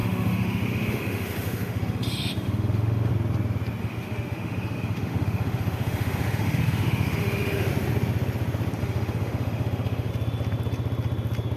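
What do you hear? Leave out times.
Motor scooter engine running steadily at low riding speed, with small swells in engine note as the throttle changes.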